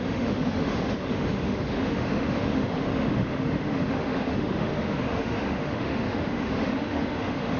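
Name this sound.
freight train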